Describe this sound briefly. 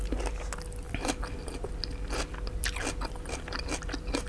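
Close-miked eating sounds: a person chewing mouthfuls of mansaf, rice with jameed yogurt sauce eaten by hand, with many scattered sharp clicks and smacks.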